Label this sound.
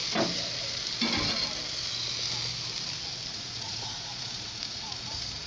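grill sizzle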